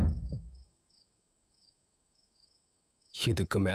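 Film soundtrack: a loud dramatic sound dies away within the first second. A near-silent pause follows, with faint, evenly repeated cricket chirps. Near the end a man's loud, shouted voice breaks in.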